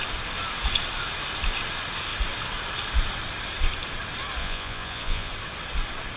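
Steady hiss of small surf washing up on the shore, with the walker's footsteps thudding on wet sand about every two-thirds of a second.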